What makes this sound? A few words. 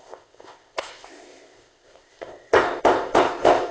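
hammer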